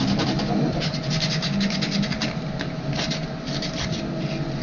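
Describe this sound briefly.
Rapid rubbing strokes of hand abrasive finishing on a 3D-printed plastic robot part, in runs broken by short pauses.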